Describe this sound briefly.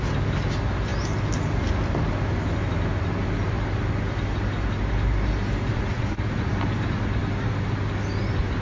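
Steady low rumble of background noise.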